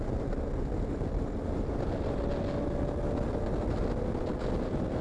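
Wind rushing over the microphone of a moving motorcycle, with engine noise underneath; a faint steady engine tone comes in about two seconds in.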